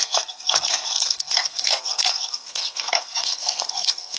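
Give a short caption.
Brush scrubbing thread lint and residue out of the metal bobbin race of a sewing machine.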